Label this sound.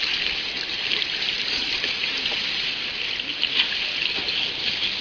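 kayak paddling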